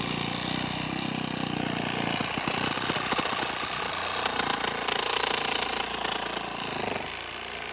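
Electric reciprocating saw running at full speed, its blade sawing through a green, moss-covered log. It gets a little quieter near the end.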